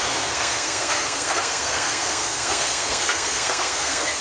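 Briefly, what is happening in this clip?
An R62A subway train on the (1) line pulling into its terminal station and rolling slowly along the platform to stop: a steady rumble and rattle of steel wheels on the rails, slightly louder as it first comes in.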